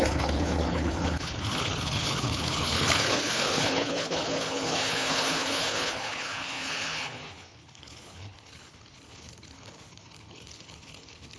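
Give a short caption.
Drag-racing car engines. First a vintage drag car's engine rumbles loudly as it drives past and pulls away.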